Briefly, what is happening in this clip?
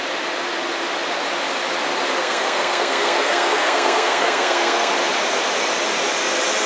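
An eight-car JNR 113 series electric train departing and running past at low speed, its wheels rumbling steadily on the track.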